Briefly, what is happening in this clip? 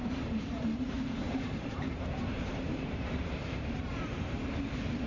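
Red double-deck regional passenger train rolling past over the tracks: a steady rumble of wheels on rail with a low hum underneath.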